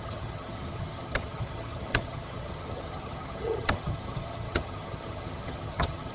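Computer mouse clicks: six sharp, separate clicks at uneven intervals over a faint steady background hum.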